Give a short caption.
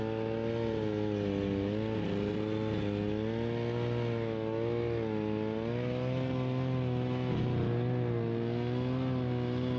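Snowmobile engine running continuously under way, its pitch rising and falling a little with the throttle.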